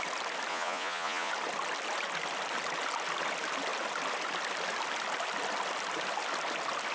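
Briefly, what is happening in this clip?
A calm river flowing, a steady, even rush of moving water over a shallow rocky bed.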